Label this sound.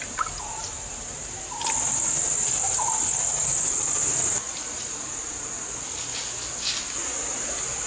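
cricket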